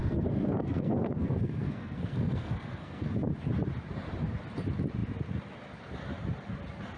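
Wind buffeting the microphone in irregular gusts, a loud low rumble that eases off in the last couple of seconds.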